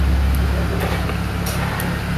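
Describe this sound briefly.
A steady low hum with scattered short clicks and clinks.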